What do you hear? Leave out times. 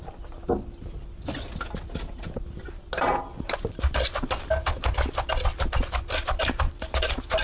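Papaya salad being pounded with a wooden pestle in a clay mortar, with a spoon turning it over.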